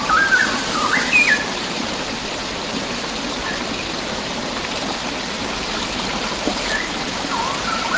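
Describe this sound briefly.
Shallow rocky stream running steadily over stones.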